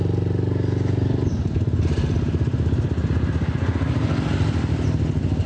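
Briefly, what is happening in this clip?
A motorcycle engine idling steadily close to the microphone.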